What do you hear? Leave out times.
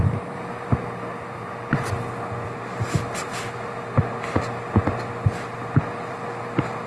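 Stylus tapping and clicking on a drawing tablet as straight lines are drawn.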